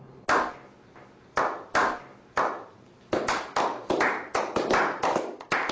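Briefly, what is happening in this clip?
Hand clapping: a few slow, spaced claps.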